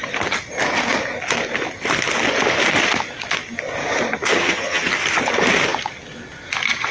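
Irregular rustling and crunching of dry leaves and twigs underfoot and against the body while walking through brush, with scattered sharp snaps.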